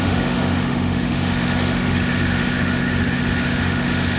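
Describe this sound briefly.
Small go-kart engine running at a steady speed, a constant low hum with no revving.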